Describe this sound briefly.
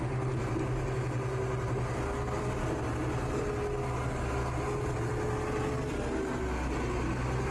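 Crawler bulldozer's diesel engine running steadily under load, heard from inside the cab, as the machine is driven onto a trailer, with a steady tone over the engine drone.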